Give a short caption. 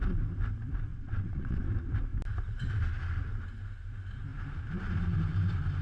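Strong typhoon wind buffeting the microphone.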